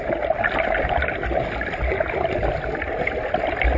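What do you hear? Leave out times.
Muffled churning and bubbling water from a freestyle swimmer's arm strokes and kicks, heard through an underwater camera, with scattered low thumps.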